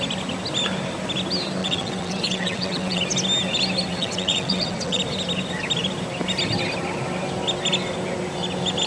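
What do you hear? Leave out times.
A flock of birds calling at once: a dense, overlapping chatter of short, high chirps, over a steady low hum.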